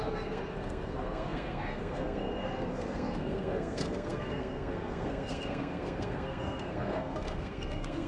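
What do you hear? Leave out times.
Busy railway station concourse ambience: indistinct crowd chatter over a steady rumble of background noise, with scattered clicks and footsteps.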